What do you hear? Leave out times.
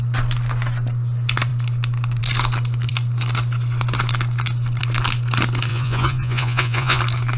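A foil trading-card booster pack being torn open and crinkled by hand.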